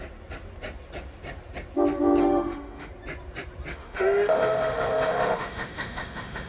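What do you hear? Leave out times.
Passenger carriages rolling past with a steady hissing rush. After a cut, steam locomotive 3801, a streamlined 4-6-2, works a train.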